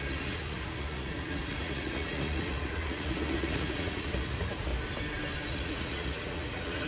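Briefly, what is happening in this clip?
Freight train tank cars rolling past close by: steel wheels rumbling and clattering over the rail, with thin high ringing tones over the noise.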